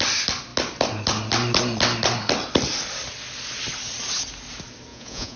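A hand patting a golden retriever's back in a steady rhythm, about four pats a second, over a low steady hum. The patting stops about two and a half seconds in and gives way to a soft rustle of fur, then a couple of single taps near the end.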